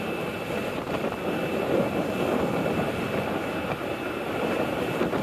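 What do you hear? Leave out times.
Motorbike riding at steady road speed: engine running with rushing wind and road noise on the microphone, and a thin steady whine above it.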